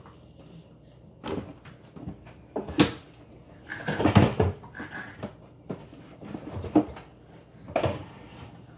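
Scattered knocks, bumps and rustling from a wooden kitchen cabinet as a child squeezes into it, the door and panels knocking several times; the loudest cluster comes about four and a half seconds in.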